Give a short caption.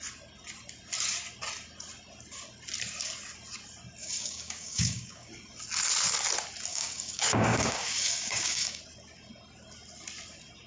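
Plastic cling film crinkling and crackling as it is pulled from its roll and stretched over a bowl of dough.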